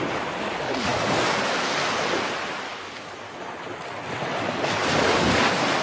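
Ocean surf washing up a shore: two surges, swelling about one and a half seconds in and again near the end, with a lull between.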